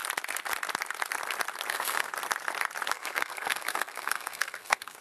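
Audience applauding, a dense stream of claps that thins out near the end.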